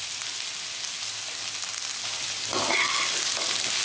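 Chickpea sundal sizzling softly in a kadai. About two-thirds of the way in, a perforated metal ladle clicks against the pan and starts stirring, scraping through the chickpeas and grated coconut.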